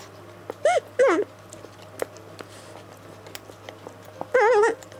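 Short, high, whine-like vocal sounds: two brief ones about a second in, then a longer quavering one near the end, with faint clicks in between.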